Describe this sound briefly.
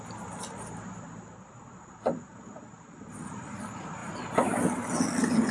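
Masking tape and paper being peeled by hand off an outboard cowling's decals after spray painting.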